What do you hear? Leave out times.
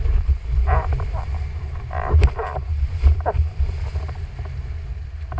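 Wind buffeting the microphone in a steady low rumble, over the rush and splash of water from a windfoil board flying across choppy sea, with irregular splashes throughout.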